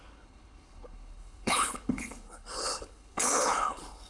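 A person coughing: two loud, sharp coughs, the second near the end, with smaller throat noises between them.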